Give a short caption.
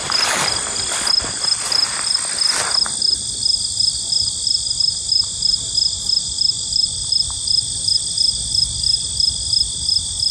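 Crickets and other meadow insects singing in a steady late-summer chorus.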